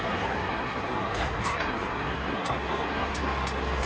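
Steady city street ambience with traffic noise; a low vehicle rumble swells near the end, and a few light clicks sound in the middle.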